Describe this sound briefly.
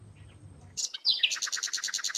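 Birds singing and calling.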